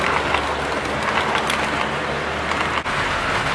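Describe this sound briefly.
HO-scale model passenger train rolling past on the track, its wheels rattling and clicking over the rails.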